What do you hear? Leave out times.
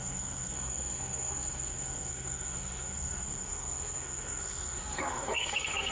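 Steady high-pitched insect drone, with short falling bird chirps scattered through.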